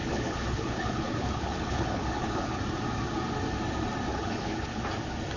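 Steady low drone of the copper extraction hood's fan running over a charcoal grill, with a few faint steady tones above it.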